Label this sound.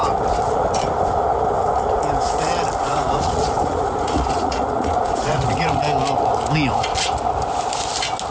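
metal ladder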